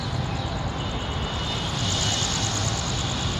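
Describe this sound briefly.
Passenger coaches of the Mitali Express rolling past on the rails.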